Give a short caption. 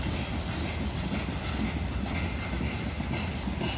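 Empty freight wagons, hopper cars and tank cars, rolling past on steel wheels with a steady rumble and clickety-clack over the rail joints.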